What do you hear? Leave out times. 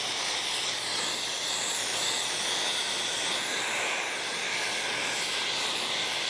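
Wire-feed (MIG) welder arc crackling steadily while the spider gears of a Mazda Miata's open differential are welded to the carrier to lock it into a welded diff.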